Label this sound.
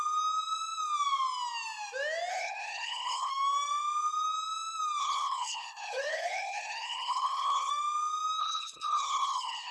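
siren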